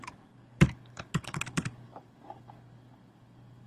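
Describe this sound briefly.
Typing on a computer keyboard.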